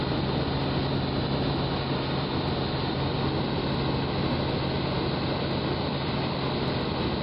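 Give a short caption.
Helicopter engine and rotor noise heard from inside the cabin in flight: a loud, steady drone with a constant low hum.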